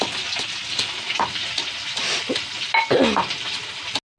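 Garlic cloves being pounded and ground with a stone pestle in a small bowl: a steady gritty scraping with sharp knocks of stone against the bowl. It cuts off suddenly near the end.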